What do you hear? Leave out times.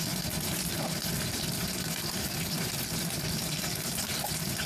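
Cubed pork ribs sizzling in hot oil in a nonstick frying pan.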